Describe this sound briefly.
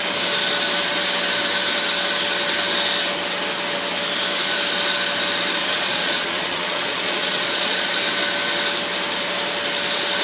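Small belt grinder running while a 2.4 mm tungsten TIG electrode is ground to a point on the belt. It makes a steady motor whir with a steady hum, and a higher grinding hiss that swells and eases several times as the electrode is worked.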